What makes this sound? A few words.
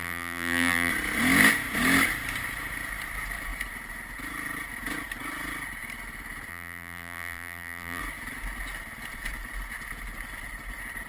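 vehicle engine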